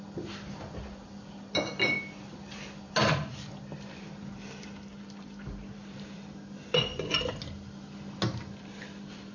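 A metal ladle clinks and knocks against the side of a pot of cooked quince compote as it scoops out fruit and syrup. There are about five sharp knocks, the loudest about two and a half seconds in, over a faint steady low hum.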